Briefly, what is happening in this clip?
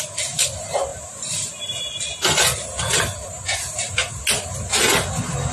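Irregular metallic clicks and knocks from handling a Hero Splendor Plus motorcycle engine block on a workbench during hand assembly.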